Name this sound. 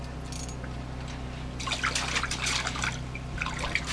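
water splashing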